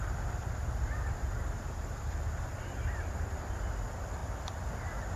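Outdoor ambience: a low rumble of wind on the microphone, with a few faint bird calls.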